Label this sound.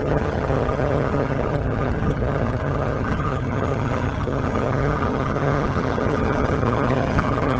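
motorcycle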